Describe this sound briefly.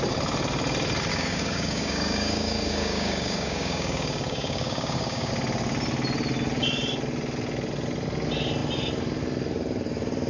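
Busy street traffic heard from a bicycle in its midst.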